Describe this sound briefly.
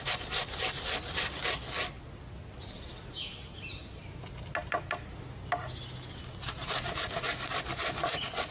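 Vegetables rubbed hard against a flat metal hand grater resting on a wooden board.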